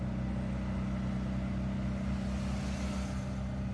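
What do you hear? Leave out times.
Auto-rickshaw engine running steadily as the three-wheeler drives along, heard from inside, its low hum shifting a little in pitch now and then with speed.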